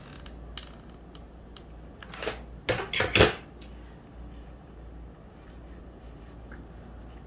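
Ribbon loops of a hair bow being pressed and adjusted by hand, with faint scattered rustles and a brief cluster of louder rustling handling sounds about two to three seconds in.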